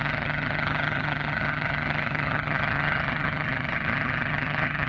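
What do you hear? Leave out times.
Small engine of a walk-behind floating tiller running steadily as it is worked through a muddy rice paddy.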